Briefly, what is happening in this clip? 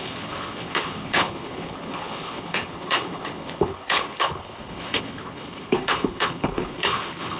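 Tinned mackerel frying with onion and seasoning in hot oil: a steady soft sizzle, with a metal spoon clinking and knocking against the pot in irregular bursts as it is stirred.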